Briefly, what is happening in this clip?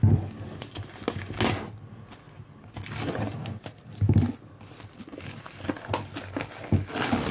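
Cellophane shrink wrap being torn and peeled off a vinyl LP jacket, crinkling and tearing in irregular sharp crackles.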